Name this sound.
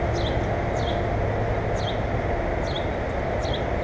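chirping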